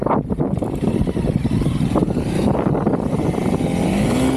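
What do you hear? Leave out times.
Honda CRF300L motorcycle engine running under way, its pitch rising and falling a few times with the throttle, under a heavy steady rumble of wind on the microphone.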